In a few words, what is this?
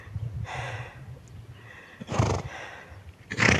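breathing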